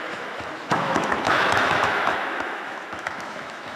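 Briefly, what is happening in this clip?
Ball and foot impacts on a sports hall's wooden floor.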